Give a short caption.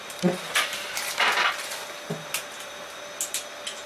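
Scattered metallic knocks and clinks.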